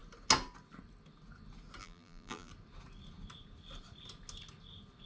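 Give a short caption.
Small metal clicks and clinks as a valve spring is worked out of the side valve chamber of a snowblower engine by hand.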